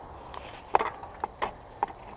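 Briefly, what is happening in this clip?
About a dozen sharp, irregular knocks and scrapes as caked mud is cleared from the cleats of clipless cycling shoes so they will clip into the pedals.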